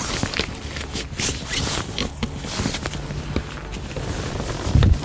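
Rustling and scraping of a bivvy shelter's fabric as its front poles are flexed and clicked into the plastic moulded blocks, with irregular small clicks and a heavier thump near the end.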